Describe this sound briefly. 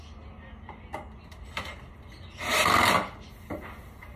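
Tool work on trellis material.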